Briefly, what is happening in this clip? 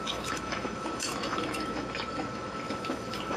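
A person chewing a mouthful of chicken with her mouth close to the microphone.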